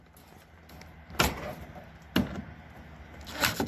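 Wooden boards knocking sharply twice as they are pushed into place against a coop wall. Near the end a cordless drill starts up and runs steadily, driving the boards in.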